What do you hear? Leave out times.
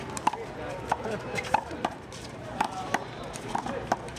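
One-wall handball rally.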